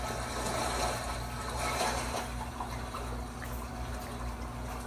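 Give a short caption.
Water trickling and bubbling steadily from an aquarium video playing on a TV, with a steady low hum underneath.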